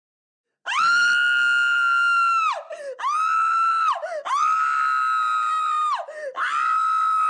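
High-pitched screaming: four long, held screams starting about half a second in, each ending in a quick drop in pitch.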